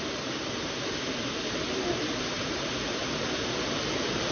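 Steady rush of running water in a cold plunge pool, an even hiss with no breaks.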